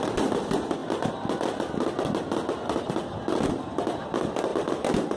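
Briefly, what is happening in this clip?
Fireworks going off in rapid succession: a dense run of bangs and crackles.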